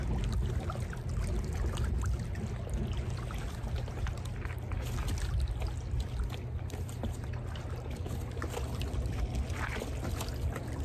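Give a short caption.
Small lake waves lapping and trickling at the shore over a steady low rumble of wind on the microphone.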